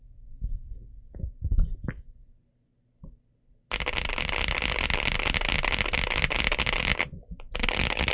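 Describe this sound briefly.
Fast typing on a Momoka Zoo65 mechanical keyboard with Silver Bullet Morandi frankenswitches, an FR4 plate and PBT keycaps: a dense run of key clacks.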